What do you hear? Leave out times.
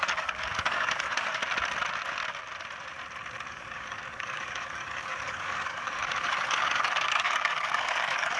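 Wheels of a wooden model train rolling over a gravelly dirt path, a steady rattle and clatter.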